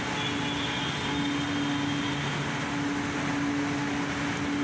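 Steady machinery hum of a metro station concourse, with a low drone that drops out briefly a few times.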